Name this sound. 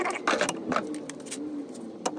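cordless ratchet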